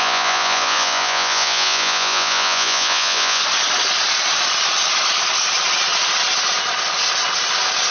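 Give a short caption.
Kubota ARN460 crawler combine harvester's diesel engine running steadily with its machinery and tracks.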